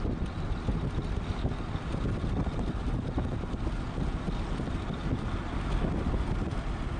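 Wind and road noise inside a moving vehicle: a loud, steady rush, heaviest in the low end.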